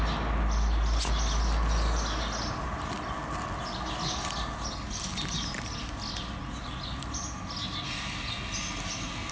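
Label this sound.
rustling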